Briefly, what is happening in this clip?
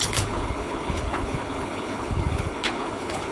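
Close-miked eating: scattered small clicks and smacks of a mouth chewing a handful of rice, over a steady low hum.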